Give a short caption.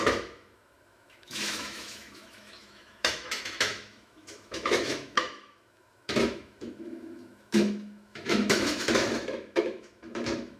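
Water from a kitchen tap splashing into a steel sink in short, irregular bursts while dishes are rinsed.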